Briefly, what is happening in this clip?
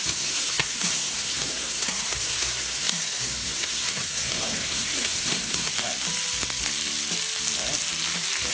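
Shrimp, onion and garlic sizzling steadily in hot oil in a wok.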